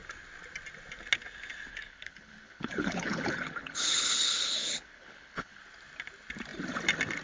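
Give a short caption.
Scuba diver breathing through a regulator underwater.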